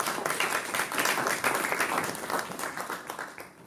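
Audience applauding, a dense patter of many hands clapping that dies away over the last second.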